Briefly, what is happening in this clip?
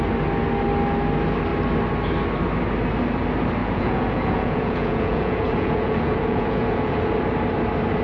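Cabin noise inside a Scania articulated city bus: a steady drone of engine and running gear, with a steady humming tone over it.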